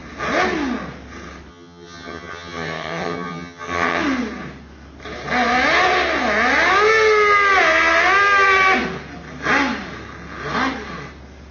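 A man imitating a Volkswagen's engine with his mouth. A few short revs come first, then a long run of about three seconds whose pitch climbs and drops again and again, like quick gear changes. Two short blips follow near the end.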